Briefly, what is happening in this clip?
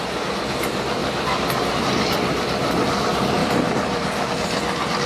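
Freight locomotive horn sounding as the train passes close by.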